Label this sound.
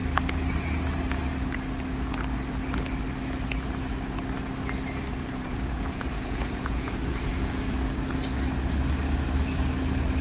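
train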